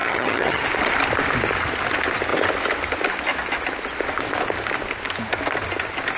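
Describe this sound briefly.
Bicycle ridden over rough ground onto a dirt path covered in dry leaves: the tyres rolling and crackling over leaves and twigs, with frequent small clicks and knocks throughout.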